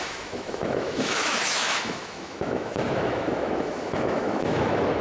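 Nico Starburst Symphony rockets, two Blast rockets and a Flash: rushing hisses as they climb, then sharp bangs as they burst, the loudest about three seconds in and again near five seconds, with a few smaller cracks between.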